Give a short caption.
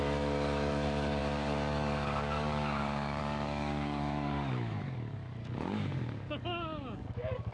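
A Suzuki DR-Z400SM supermoto's single-cylinder four-stroke engine is held at high revs for a long stationary burnout, its rear tyre spinning and smoking on the asphalt.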